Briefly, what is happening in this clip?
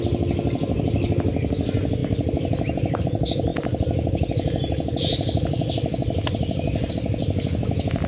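Pond-side outdoor ambience: a steady, rapidly pulsing low drone throughout, with scattered short bird chirps and a few sharp clicks over it.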